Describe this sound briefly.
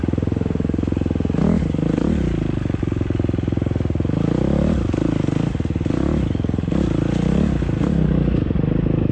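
Dirt bike engine revving up and dropping back again and again, the throttle opened and closed in short bursts as the bike is ridden along a tight woods trail.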